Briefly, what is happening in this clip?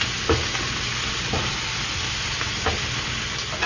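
Chicken drumsticks sizzling steadily in hot oil in a frying pan, with scattered clicks and knocks of metal tongs as the pieces are turned over.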